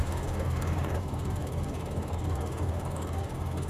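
John Deere 6930 tractor's diesel engine idling steadily nearby, a low, even hum.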